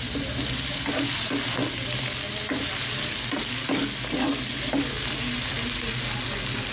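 Pork pieces with onion and garlic sizzling steadily in oil in a non-stick wok while a ladle stirs them. The ladle's strokes scrape and knock against the pan at uneven intervals, about once or twice a second.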